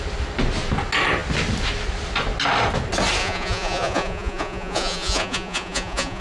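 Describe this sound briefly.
Dishes and cutlery being handled.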